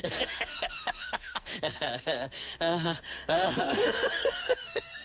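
A person laughing in quick, high-pitched bursts, with a run of short repeated 'ha-ha' pulses in the second half.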